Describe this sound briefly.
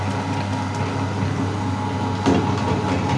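Electric meat grinder running with a steady motor hum while its auger crunches and crushes hard items fed into the hopper.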